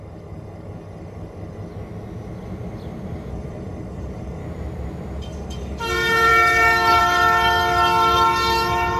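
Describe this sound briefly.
Montana Rail Link freight train's diesel locomotives approaching with a low engine rumble that grows steadily louder. The locomotive's multi-chime air horn sounds two long blasts of a several-note chord.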